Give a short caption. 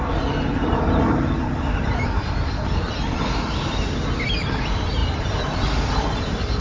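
Outdoor shoreline ambience: a steady low rumble, with faint short bird chirps here and there.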